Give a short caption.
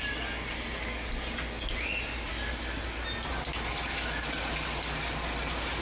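Egg-battered green bean bundles shallow-frying in hot oil in a skillet: a steady sizzle with irregular sharp pops and spits.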